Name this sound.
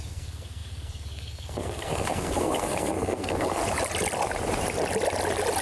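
river water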